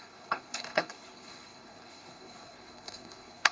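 Four sharp clicks over a faint steady hiss: three close together about half a second in, and a louder single one near the end.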